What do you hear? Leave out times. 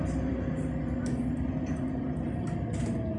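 NefAZ 5299 city bus heard from inside the cabin while driving: a steady engine and road rumble with short high-pitched ticks and rattles now and then.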